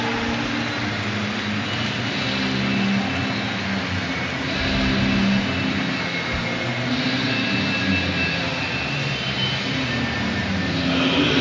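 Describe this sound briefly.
Steady background noise of a large indoor swimming arena: a low, even hubbub of crowd and hall sound with no single distinct event.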